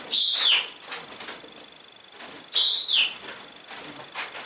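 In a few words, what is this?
bird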